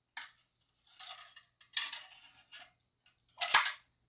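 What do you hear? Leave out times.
Bass string and small parts rustling and clicking as they are handled at the headstock.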